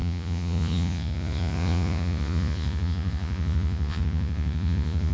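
Motorcycle engines running at low speed as loaded touring motorcycles ride off slowly, with a steady low pulsing exhaust beat.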